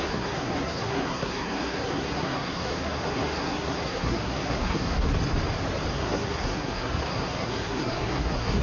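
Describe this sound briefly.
Waterfall: a steady rush of falling water.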